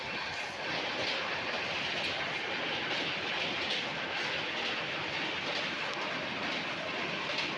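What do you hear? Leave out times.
Passenger train running at speed, heard from inside the coach by the window: a steady rumble of wheels on the rails.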